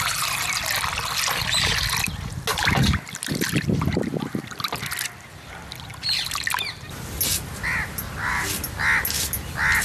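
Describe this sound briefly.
Hands swishing and sloshing prawns in a pot of water as they are washed.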